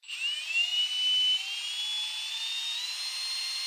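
Cordless drill spinning the crankshaft of a Puch TF/SG engine on a test bench to drive its oil pump at zero throttle. The drill's whine starts just after the beginning, climbs in pitch over the first three seconds as it speeds up, then holds steady.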